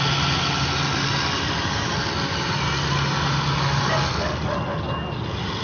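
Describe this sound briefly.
Radio-controlled airboat's stern air propeller and motor running steadily as the boat cruises over the water.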